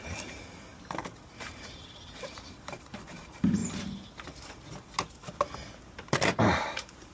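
Screwdriver working the cover screws of a plastic rotary isolator, with small scratchy clicks and scrapes. A few louder plastic clicks and knocks come about three-quarters of the way through as the cover is handled.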